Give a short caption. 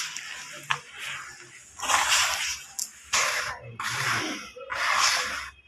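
Hands raking and stirring dry crushed yellow brick dust and crumbs in a tub.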